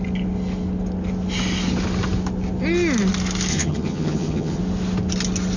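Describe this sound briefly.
Steady low hum of a car heard from inside its cabin.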